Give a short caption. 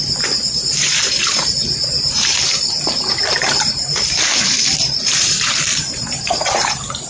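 Water sloshing and splashing in a plastic bucket and being scooped out onto corn plants, in short irregular splashes. Behind it, insects trill steadily in a high note that breaks off now and then.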